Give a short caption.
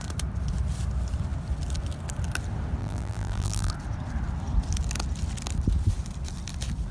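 Whippet gnawing on something hard and crunchy held between its paws, with irregular crunches and clicks of its teeth.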